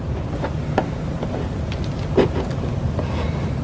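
Flathead screwdriver prying at a plastic retaining tab on a BMW E92 headlight housing: a few scattered small clicks and ticks of metal on plastic over a low steady background hum.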